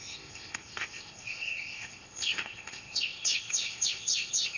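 Wild birds calling: scattered high chirps, then about three seconds in a bird starts a fast, even run of sharp falling notes, about six a second, that goes on to the end. A few faint clicks sound in between.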